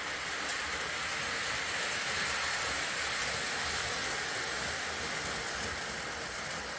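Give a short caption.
Postwar Lionel O gauge model trains running on three-rail track.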